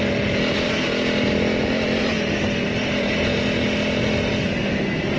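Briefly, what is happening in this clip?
Honda CRF 300 Rally's single-cylinder four-stroke engine running steadily under way.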